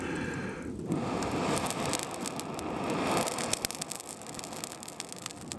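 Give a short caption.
Air blown through a metal blow poker onto the glowing embers of a smouldering log.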